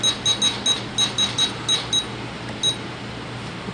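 Futaba 14SG radio transmitter beeping as its rotary dial is turned: about a dozen short, high beeps, several in quick succession over the first two seconds, then one more near the end. Each beep is a step of the second flap's trim value toward +100.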